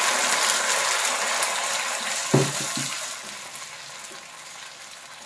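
Broccoli purée sizzling as it is poured into hot oil with fried garlic and ginger in a nonstick frying pan, the sizzle fading steadily as it is stirred with a plastic spatula. A single knock about two seconds in.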